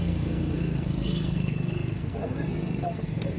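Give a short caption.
Busy street sound: several people talking over one another, with motor vehicle engines and traffic running steadily underneath.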